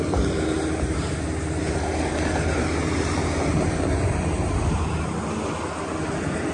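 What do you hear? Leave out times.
Wind buffeting the microphone outdoors: a steady low rumbling noise.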